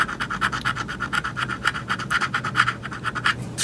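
A coin scratching the coating off a scratch-off lottery ticket in quick, even strokes, about eight a second, breaking off near the end with a last couple of strokes.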